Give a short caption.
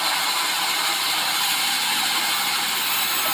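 Large band sawmill running steadily as it saws a red meranti log.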